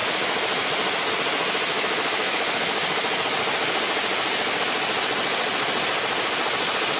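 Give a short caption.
Suppressed 5.56 mm M249 light machine gun firing sustained full-auto bursts, the suppressor glowing red-hot and breaking apart under the continuous fire.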